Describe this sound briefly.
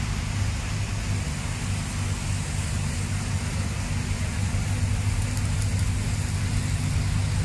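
Kato N scale model trains running on the track: a steady whir of small motors and rolling wheels over a steady low hum.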